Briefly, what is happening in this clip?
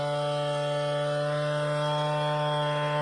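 Chainsaw running at full throttle while ripping a long squared ironwood (kayu besi) beam lengthwise.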